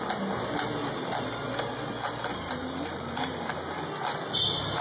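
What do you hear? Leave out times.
Plastic 3x3 Rubik's cube being solved by hand.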